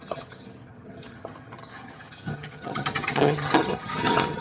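Irregular metallic clicks and clanks, getting louder and busier from about halfway through.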